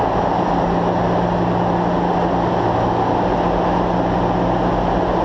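Steady, loud jet aircraft cabin noise, the rush of engines and airflow inside a reduced-gravity research plane, with a constant low hum under it.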